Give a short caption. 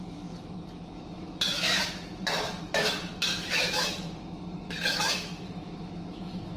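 Cooking utensil scraping and stirring against an aluminium wok in four runs of quick strokes, as fried ginger strips are stirred and scraped out of the pan.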